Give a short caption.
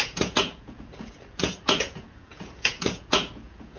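Straight-stitch sewing machine stitching slowly in short runs along a buttonhole edge.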